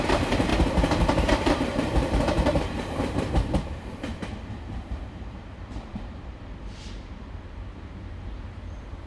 Xiping Rd., Douliu City - Next to the railroad tracks
Next to the railroad tracks, The train passes by
Zoom H2n MS+XY
Yunlin County, Taiwan